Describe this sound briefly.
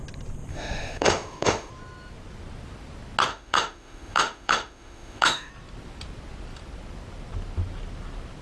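Semi-automatic pistol fired in quick pairs and short strings at close targets, several strings in turn with pauses between them.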